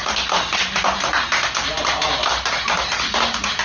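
Children clapping their hands, a quick, uneven run of sharp claps.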